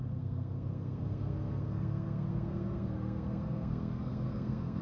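Turbocharged EJ20X 2.0-litre flat-four in a 2011 Subaru WRX hatch, heard from inside the cabin, pulling in gear under load with its note rising slowly and steadily as the revs climb. It is a boost pull that reaches only about 15 psi, which the tuner puts down to the factory wastegate boost control being weak.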